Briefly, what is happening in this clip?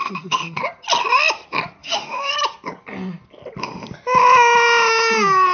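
Toddler crying: a long wail, a run of short sobs.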